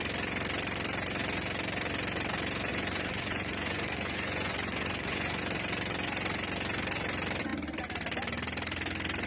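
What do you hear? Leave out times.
Motorboat engine running steadily while towing a banana boat, with a constant rushing of water and wind.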